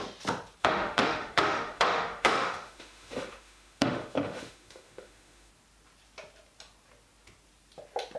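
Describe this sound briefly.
Clusters of sharp knocks and taps as a plastic pouring jug of thick cold process soap batter is rapped against a wooden loaf mould to get the batter out; the batter is thickening too fast.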